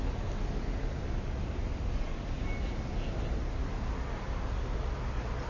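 Steady low rumble of background noise, with no single clear source and no distinct events.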